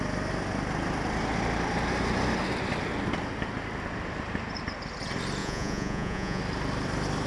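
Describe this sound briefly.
Go-kart's small engine heard onboard, its pitch climbing on the straights and dropping off as the throttle lifts for corners, several times over.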